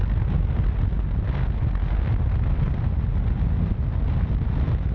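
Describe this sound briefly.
Steady wind rumble on a microphone mounted outside a moving vehicle at road speed, with vehicle and road noise underneath.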